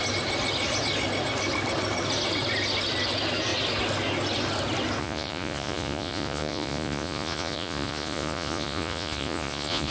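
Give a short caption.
Steady rushing and bubbling water noise from aquarium air bubblers and filters.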